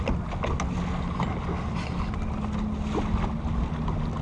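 Boat engine idling with a steady low hum, wind buffeting the microphone, and a few sharp clicks within the first second.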